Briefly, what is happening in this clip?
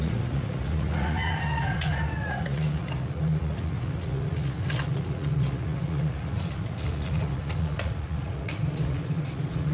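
Origami paper being folded and creased by hand, with scattered light crinkles and clicks over a steady low hum.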